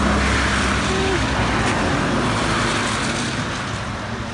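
Small engine of a homemade four-wheeled kart running steadily, getting a little quieter toward the end.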